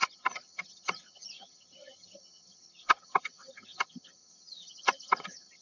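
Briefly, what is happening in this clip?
Cheetah feeding on a gazelle carcass: irregular sharp crunches and clicks of teeth on bone and flesh, coming in clusters with short pauses between.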